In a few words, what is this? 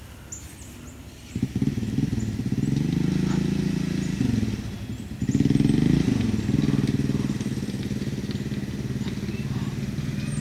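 engine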